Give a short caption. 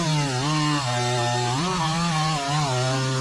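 Stihl two-stroke chainsaw with a 20-inch bar, mounted in a Granberg Alaskan chainsaw mill, running at high revs as it rips a log lengthwise into a slab. Its pitch sags and recovers with the load.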